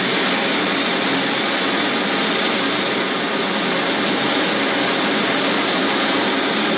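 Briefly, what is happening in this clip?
Boeing 777-300ER's twin GE90 turbofans at taxi power as the jet rolls past: a steady, loud jet whine over a rushing hiss.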